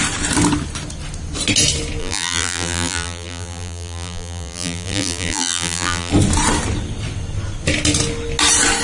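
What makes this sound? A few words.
skimmer and pan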